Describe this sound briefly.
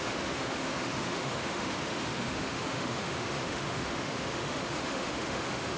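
Steady hiss of heavy rain, even and unchanging throughout.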